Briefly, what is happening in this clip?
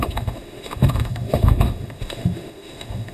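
Irregular low thuds and knocks as a skin-on-frame canoe with a wooden frame is carried on a man's shoulders over a trail, his footsteps jolting the hull.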